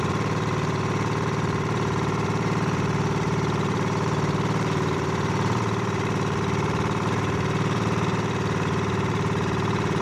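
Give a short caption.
A boat's engine running steadily at a constant speed, with no change in pitch or level.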